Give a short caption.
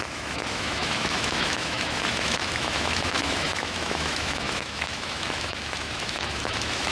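Steady rain falling, a continuous hiss with many separate drops ticking close by.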